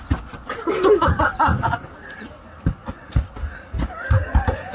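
A burst of laughter about a second in, then several dull thuds of a football being kicked about in play. The loudest thud comes a little after four seconds.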